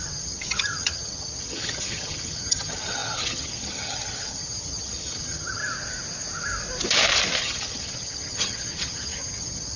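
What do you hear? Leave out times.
Scattered clicks, taps and rustles of bamboo sticks being handled and set on dry sandy ground.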